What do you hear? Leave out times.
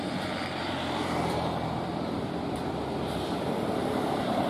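Road traffic passing close by: the diesel engine of a coach bus and the engines of motorcycles going past, one after another.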